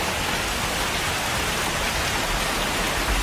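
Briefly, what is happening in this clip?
Steady rain falling, an even hiss with no other sound standing out.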